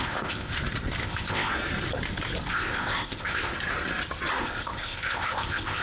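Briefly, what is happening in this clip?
Several American Staffordshire terriers playing excitedly, whining and yipping.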